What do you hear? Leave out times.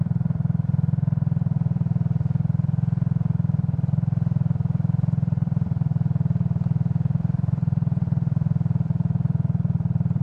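Suzuki King Quad 300 ATV's single-cylinder four-stroke engine running steadily at an even, unchanging pitch.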